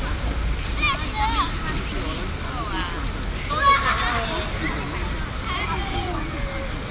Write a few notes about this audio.
In the Plaza, Traffic sound, Children